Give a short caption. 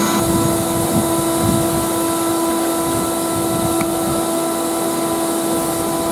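LMS Stanier 8F 2-8-0 steam locomotive 48305 moving slowly along the platform, with steam hissing, a steady tone and occasional metallic clanks from its running gear.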